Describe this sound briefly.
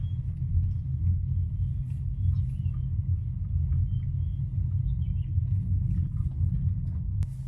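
Ford Freestyle car driving down a steep, rough unpaved road, with a steady low rumble of engine and tyres.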